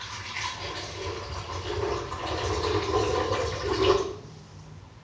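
Water poured in a steady stream into a plastic blender jar, splashing as it fills; the pour stops about four seconds in.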